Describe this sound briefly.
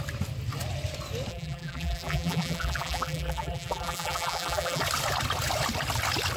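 Hands groping and splashing in shallow muddy water, with irregular trickling and sloshing.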